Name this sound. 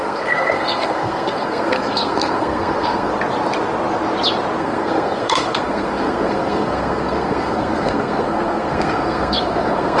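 noodle slurping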